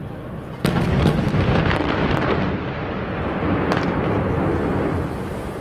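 Dynamite blasts on a mountainside. A sharp explosion about half a second in sets off a long rolling echo, with a few more cracks during it and another about three and a half seconds in.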